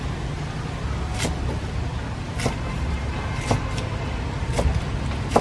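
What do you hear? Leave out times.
Cleaver chopping leafy greens on a wooden chopping board.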